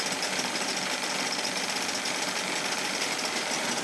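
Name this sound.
outboard motor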